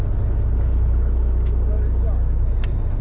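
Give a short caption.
Steady low rumble of the sportfishing boat's engine running.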